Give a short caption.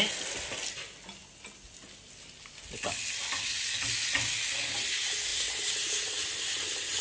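Hot dogs frying in a pan on a gas burner.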